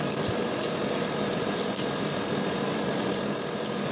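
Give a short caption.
Cooked crab shells being cracked and picked apart by hand: scattered sharp small clicks and snaps.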